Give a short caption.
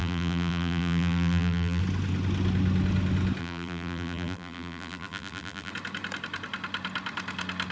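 Single-cylinder diesel engine of a two-wheel walking tractor running steadily under load as it pulls a loaded trailer through sticky mud.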